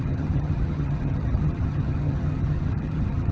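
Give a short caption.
Car engine and tyre rumble heard from inside the car, driving slowly over an unpaved dirt road.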